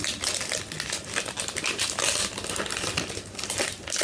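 Shiny foil wrapper of a trading-card pack crinkling and crackling as it is handled and torn open by hand: a dense run of sharp crackles, loudest at the start and again about four seconds in.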